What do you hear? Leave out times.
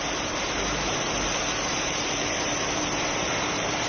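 Steady factory machinery noise.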